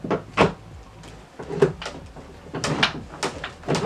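A broken wooden drawer in a chest of drawers knocking and clunking as it is shoved and worked by hand: a series of sharp wooden knocks.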